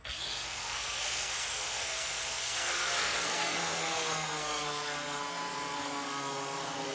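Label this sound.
angle grinder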